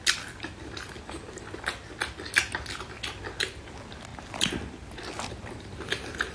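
A person chewing and biting food close to the microphone, with irregular sharp, crisp clicks and wet mouth sounds, several a second.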